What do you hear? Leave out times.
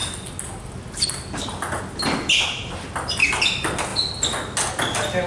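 Table tennis rally: a NEXY plastic table tennis ball clicking off paddles and bouncing on the table, many sharp ticks in quick, irregular succession with a short high ring.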